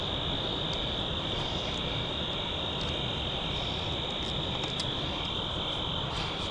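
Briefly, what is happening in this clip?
Steady, high-pitched chorus of evening insects.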